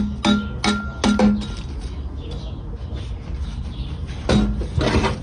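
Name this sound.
electric drill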